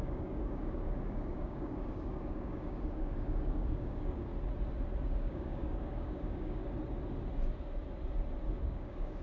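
Steady road and tyre noise heard inside the cabin of a 2021 Tesla Model Y Long Range electric car cruising at highway speed, mostly a low rumble.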